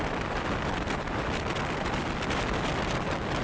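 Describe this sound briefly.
Loud, steady rush of wind across the microphone from a moving passenger train, over the train's running rumble.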